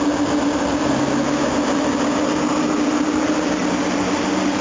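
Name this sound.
passenger train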